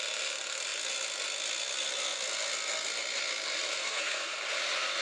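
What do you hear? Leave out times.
Geared-down manual chain hoist made from garage door parts, its hand chain pulled hand over hand. The chain and gearing run with a steady, continuous metallic rattle as the hoist lowers a heavy elevator bed.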